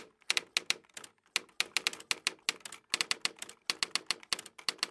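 Typewriter keys clacking in quick, uneven runs of strikes with short pauses between, stopping abruptly.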